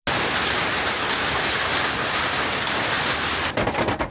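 Heavy hail pounding on the roof and windows of a truck cab, heard from inside: a loud, dense, steady clatter that starts suddenly and breaks into more separate hits near the end.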